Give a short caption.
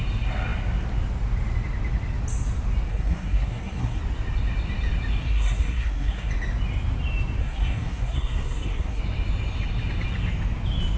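Birds chirping and calling on and off over a steady low rumble.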